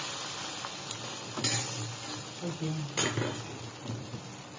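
Egg paratha sizzling on a cast-iron tawa, the egg side face down after the flip, a hiss that slowly fades. A metal spatula clicks sharply against the paratha and pan twice, about a second and a half apart.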